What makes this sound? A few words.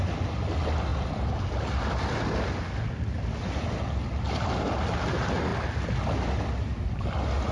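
waves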